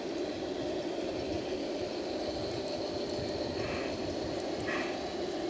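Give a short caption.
G-scale garden model train running on its outdoor track, a steady rumble with a faint high whine, plus wind buffeting the microphone.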